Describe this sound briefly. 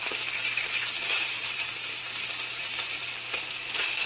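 Steady sizzling hiss with scattered crackles, a few of them louder, over a low steady hum.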